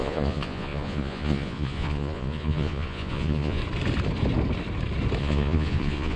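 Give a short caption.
Mountain bike descending a dirt trail.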